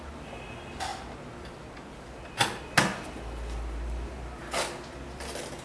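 Handling noise from a sneaker being picked up and turned in the hand: a few sharp knocks and taps, the loudest two close together about two and a half seconds in, with a small cluster of lighter taps near the end.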